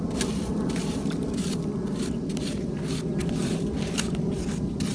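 A metal digging blade chopping and scraping into wet, stony soil with irregular short scrapes and knocks, over a steady low rumble.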